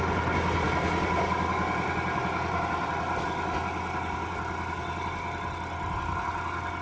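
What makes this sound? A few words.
diesel railcar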